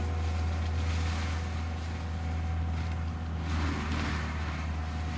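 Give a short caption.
CAT 299D3 compact track loader's diesel engine running steadily under load while its CIMAF mulcher head grinds brush, with repeated surges of shredding noise.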